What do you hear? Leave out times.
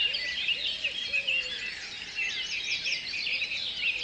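A dense chorus of many small birds chirping and singing at once, quick high-pitched notes overlapping without a break.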